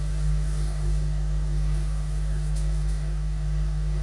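Steady electrical mains hum: a low, unchanging buzz with a ladder of higher overtones above it.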